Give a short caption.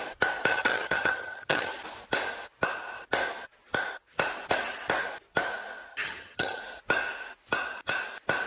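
Baseballs hit off a tee with a new Marucci CATX composite bat as it is broken in.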